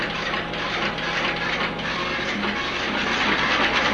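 Rapid mechanical clicking and clatter of an electric typewriter being typed on, growing a little louder near the end.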